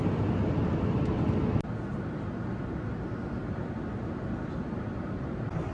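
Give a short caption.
Boeing 787-9 cabin noise in flight: a steady rush of airflow and engine rumble.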